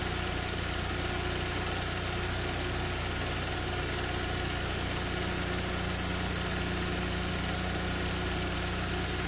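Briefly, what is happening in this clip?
Steady hiss with a constant low electrical hum: the noise floor of footage that has no soundtrack.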